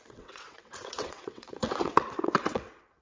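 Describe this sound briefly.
Glossy slime being scooped and pulled out of a flexible plastic palette tray by hand: sticky squishing and crackling mixed with crinkling of the thin plastic, in irregular bursts.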